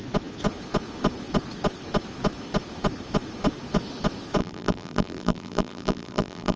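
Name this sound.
pulsing noise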